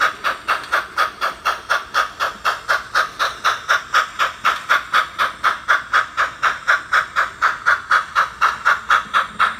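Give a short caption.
Soundtraxx Tsunami 2 sound decoder in an HO scale Norfolk and Western 2-8-0 Consolidation model, playing steam exhaust chuffs through its small onboard speaker as the locomotive pulls its train.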